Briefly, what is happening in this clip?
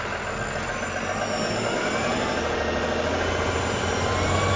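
Orion VII hybrid-electric city bus climbing a snowy hill. Its electric drive whine rises and falls over and over, as the drive wheels slip and catch on the snow, over a steady engine drone.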